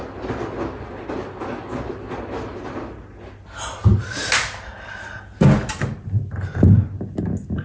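Knocks and thunks from handling around a washing machine: a light knock and a brief scraping swish about halfway through, then two loud thunks about a second apart, with small clicks after them.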